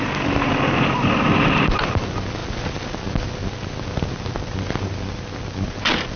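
A car's engine and tyres as it pulls up, stopping about two seconds in with a couple of clicks. A single sharp knock comes near the end.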